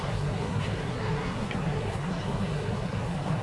Waiting for the train from Bologna. The anouncements in Italian and German are repetetive. A local train is coming. A train drives through the station. Birds are singing. Young students are chatting. A siren, the usual saturday noon test. Some wind. There is a cut where one train became to loud, as I hope quite audible.
28 April, ~12:00